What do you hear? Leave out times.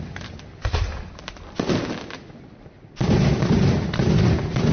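Aerial firework shells bursting in quick succession.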